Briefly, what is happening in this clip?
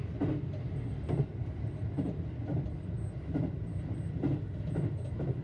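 Electric train running along the track, heard from inside the front car: a steady low rumble with a faint whine, and now and then a sharp click.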